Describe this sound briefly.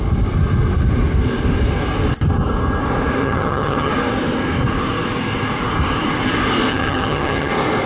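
Boeing 737 MAX 8's twin CFM LEAP-1B jet engines running at taxi power as the airliner turns on the runway, a steady jet whine with a high tone over a broad rush.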